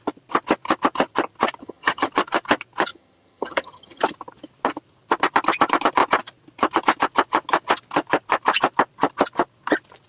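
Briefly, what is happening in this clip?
Kitchen knife slicing a Korean radish on a cutting board.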